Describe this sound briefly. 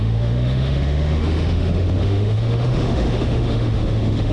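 Motorcycle engine running under way.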